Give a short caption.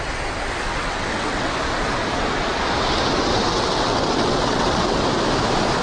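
Ocean waves washing on a shore.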